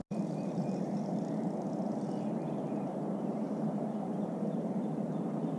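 Steady low rushing ambience out on the open water of a lake, with nothing sudden in it. It drops out for an instant just after the start.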